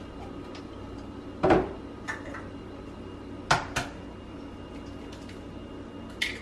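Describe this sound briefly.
Kitchen handling clatter: a few separate knocks of plastic containers and a blender jar being handled and set down on a countertop.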